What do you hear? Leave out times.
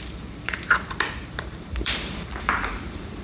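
Small plastic slime tub handled over a glass tray: a few sharp plastic clicks and taps.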